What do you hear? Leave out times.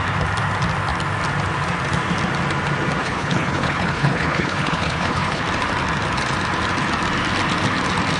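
Model train led by a Verde Canyon Railroad FP7 diesel model rolling along the layout track: a steady running hum with light, scattered clicking of wheels on the rails.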